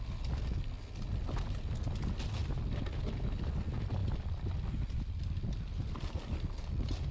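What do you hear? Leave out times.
Steady wind rumble on the camera microphone as a mountain bike rolls fast down a dirt singletrack, with scattered clicks and clatter from the bike over rough ground.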